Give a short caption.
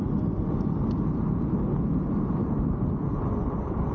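Steady wind noise on the microphone and tyre rumble while riding along a park road, a dense low rumble that stays level throughout.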